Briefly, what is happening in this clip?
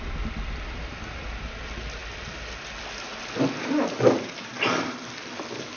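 Bathtub faucet running, a steady stream of water pouring into a filling tub.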